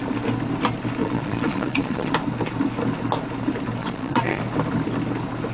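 A metal spoon stirring milk heating for ricotta in a steel pot, knocking and scraping against the pot at irregular moments, roughly once a second. A steady low hum runs underneath.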